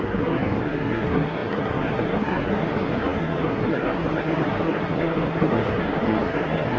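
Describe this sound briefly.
Heavy-duty wrecker's diesel engine running steadily, a constant drone with a steady low hum.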